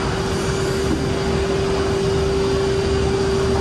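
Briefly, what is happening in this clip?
Steady mechanical rumble and hum with one constant tone held throughout: the background noise of an indoor multi-storey car park.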